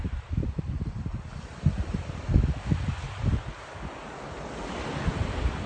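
Wind buffeting a phone microphone in irregular low gusts over the steady wash of sea surf.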